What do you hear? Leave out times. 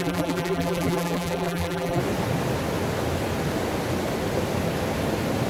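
River Nevis pouring over a small rocky cascade into a pool: a steady, unbroken rush of water.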